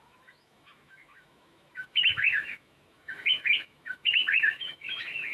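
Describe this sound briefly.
Red-whiskered bulbul singing.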